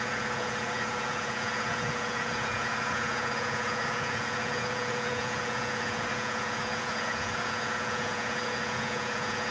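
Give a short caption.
A 7.5 HP high-pressure air compressor running steadily, a constant mechanical hum with a steady underlying tone.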